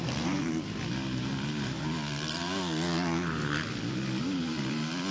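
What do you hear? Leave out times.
Four-stroke motocross bikes racing past on a dirt track, their engines revving up and down through the corners as the riders work the throttle, with the pitch rising and falling again and again.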